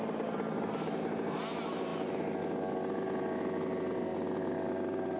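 Petrol-engined radio-controlled model touring cars racing, their small two-stroke engines buzzing steadily together at high revs.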